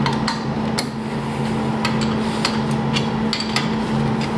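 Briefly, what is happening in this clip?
Irregular metallic clinks and ticks of a 12 mm wrench working the stud nuts of a turbo intake manifold on a RZR 800 engine as they are tightened, over a steady low hum.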